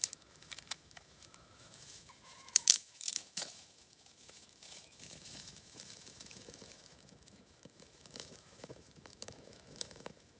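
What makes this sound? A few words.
fire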